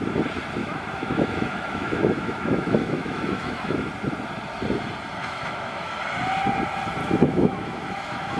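Maxxi HD NDR 85 rice combine harvester running as it travels on its tracks across the stubble, threshing gear still turning and spitting out straw, with a steady machine whine over an uneven low rumble.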